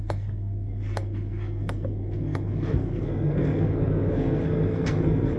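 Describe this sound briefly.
Nuaire Eco Heat HC positive input ventilation fan humming through its ceiling grill plate.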